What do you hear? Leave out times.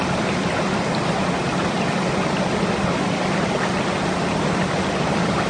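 A steady, unchanging rushing noise with a low hum in it.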